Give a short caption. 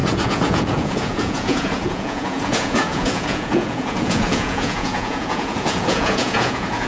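Steam-hauled train running, heard from an open carriage window: the steady rumble and clickety-clack of the coaches on the rails.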